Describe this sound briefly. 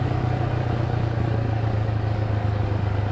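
Honda Rebel 500's parallel-twin engine running steadily under way, heard from the rider's seat.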